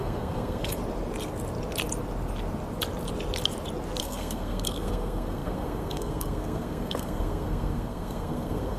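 Close-miked mouth sounds of a person chewing soft instant fried noodles: scattered wet clicks and smacks, most of them in the first half, over a steady low background hum.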